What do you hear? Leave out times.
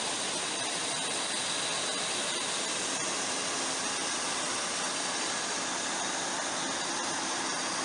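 Two grain augers running at harvest, loading barley from a tipping trailer into the silos: a loud, steady mechanical noise that does not change.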